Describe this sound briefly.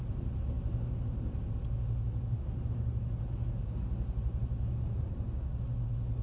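High-speed passenger boat's engines running steadily under way, heard from inside the cabin as a constant low drone with hull and water noise.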